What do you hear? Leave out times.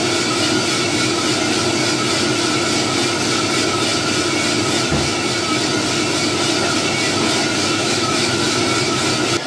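A drum coffee roaster running with a steady mechanical whir.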